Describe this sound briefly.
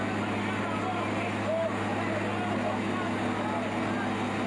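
A fire truck's engine running steadily with a constant low hum, under a babble of voices.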